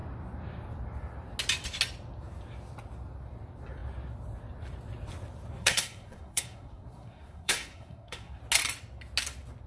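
Backswords striking in fencing, sharp clacks of the weapons hitting. There is a quick run of three strikes about two seconds in, single strikes in the second half, and a tight cluster near the end, all over a steady low hum.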